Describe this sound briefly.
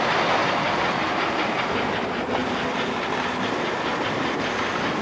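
American Flyer S-gauge model trains running on the layout: a steady rumble and clicking of wheels over the track.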